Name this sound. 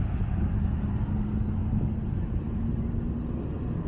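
engine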